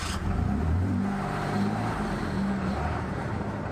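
Ram 5500 chassis-cab's 6.7-liter Cummins turbo-diesel straight-six running just after being started, heard at the exhaust tailpipe; its pitch lifts a little about a second in, then holds steady.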